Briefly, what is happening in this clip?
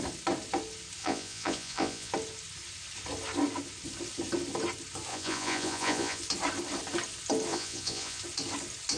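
Spatula scraping and tapping against a nonstick wok while shallots, garlic and chilies are stir-fried in oil, over a steady sizzle.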